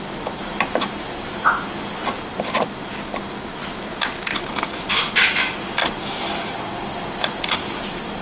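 Small knife cutting on a tiny wooden cutting board: irregular sharp clicks and taps as the blade slices through soft food and strikes the wood, busiest around the middle.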